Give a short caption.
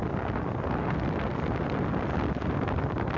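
Wind buffeting the phone's microphone as a loud, rough rumble.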